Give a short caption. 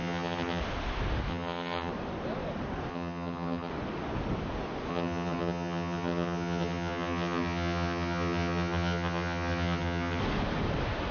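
Whitewater rapids rushing: a loud, steady wash of churning river water, with wind buffeting the microphone.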